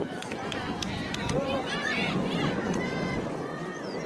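Sideline sound of a soccer match: high-pitched voices shouting and calling out across the field, with a single thump just after the start.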